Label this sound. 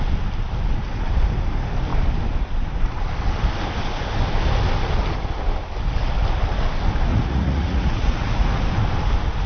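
ocean waves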